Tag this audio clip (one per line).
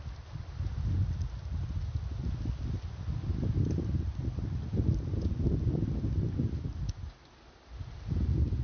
nature
field-recording
forest
wind
soundscape